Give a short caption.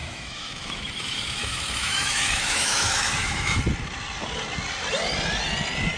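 Electric 1/10-scale RC cars running on asphalt, their motors whining high and rising and falling in pitch several times as they speed up, slow and pass, over a steady hiss of tyres.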